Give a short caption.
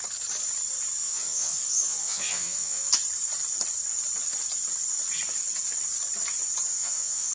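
Steady high-pitched drone of an insect chorus.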